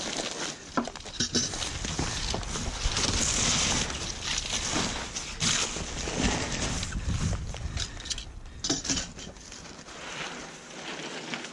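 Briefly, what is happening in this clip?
Cardboard box and honeycomb kraft-paper packing wrap being pulled, torn and crumpled by hand.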